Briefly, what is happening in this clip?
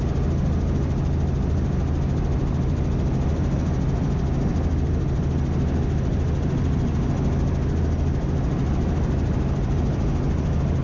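Robinson R44 Raven II helicopter in cruise flight, heard from inside the cabin: a steady, loud drone of the main rotor and its six-cylinder piston engine.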